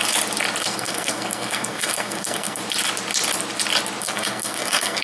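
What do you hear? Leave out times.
Siamese cat chewing and crunching its way through a meadow vole.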